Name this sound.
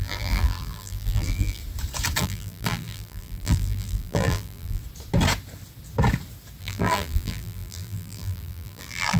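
shovel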